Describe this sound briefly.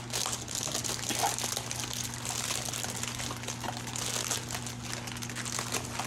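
Crinkly packaging being handled, crinkling and rustling almost without pause, with a few louder crackles, over a low steady hum.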